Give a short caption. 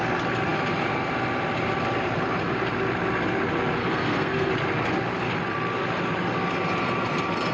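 Tractor diesel engine running steadily under load, heard up close from the driver's seat, driving a rear-mounted rotavator whose blades churn through the grass with a continuous clatter.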